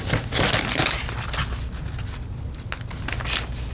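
Brief rustling, scraping handling noises, several in quick succession about half a second in, then a few fainter ones, over a low steady room hum.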